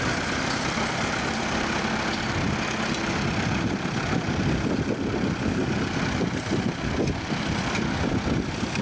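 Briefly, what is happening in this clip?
Fordson Model N tractor's four-cylinder engine running steadily as it pulls a two-furrow plough.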